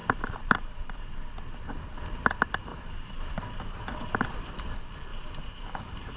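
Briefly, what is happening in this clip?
Bicycle riding on a paved trail: a steady low rumble of tyres and wind.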